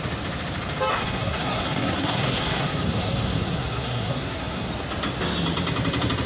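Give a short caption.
Road traffic on a hairpin bend.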